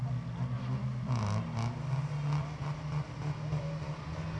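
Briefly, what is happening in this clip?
Off-road jeep engine running steadily, its pitch dipping and picking up again as it works through mud.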